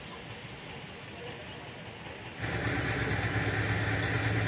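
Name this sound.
engine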